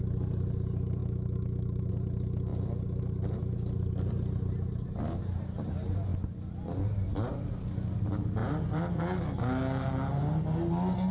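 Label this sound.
car engine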